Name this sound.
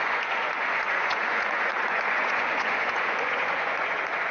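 applause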